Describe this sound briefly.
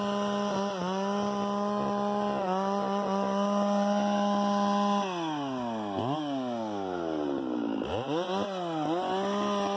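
Chainsaw engine revving up and running at high, steady speed, with a few short dips in pitch.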